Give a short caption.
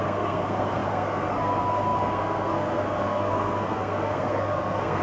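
Stacker-reclaimer machinery running: a steady low hum with higher steady whining tones from its motors and gearing.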